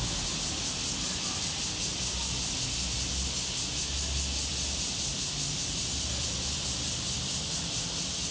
Xinlong Park, Da’an Dist. -, Cicadas cry and Birdsong
in the Park, Cicadas cry, Bird calls, Traffic Sound
Zoom H2n MS+XY
Taipei City, Taiwan, 28 June